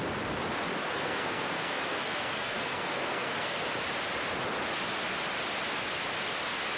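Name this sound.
wind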